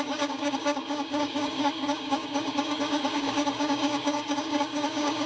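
Homemade small CNC lathe turning a 50 mm S45C steel bar at 340 rpm and 0.5 mm depth of cut, with a steady loud, noisy ringing hum and a fast flutter in loudness. The cut vibrates loud and noisy: tool chatter.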